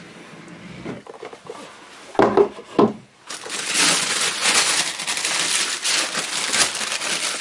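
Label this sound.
tissue paper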